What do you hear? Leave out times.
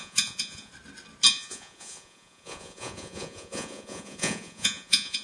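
Kitchen knife sawing through a crusty almond-flour keto loaf, a dry rasping in quick back-and-forth strokes.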